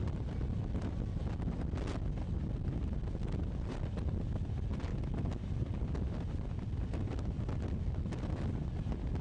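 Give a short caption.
Wind buffeting the microphone over the low, steady rumble of a fast-moving express train, heard from the side of a coach. Sharp clicks of the wheels over the track come now and then.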